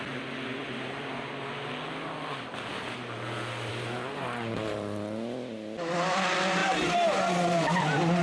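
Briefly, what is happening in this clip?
Rally car engines running hard on a gravel stage, revving up and dropping back through gear changes as the cars pass, across several edited shots.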